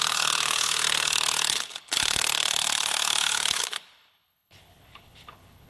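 Impact wrench hammering on a motorcycle's 36 mm countershaft sprocket nut to break it loose, in two long bursts with a short break about one and a half seconds in; it stops about three and a half seconds in, followed by a few faint clicks.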